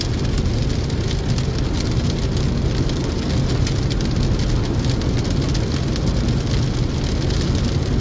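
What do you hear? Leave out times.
Steady low road noise inside a moving car's cabin, its tyres running on a wet road, with rain hitting the windscreen.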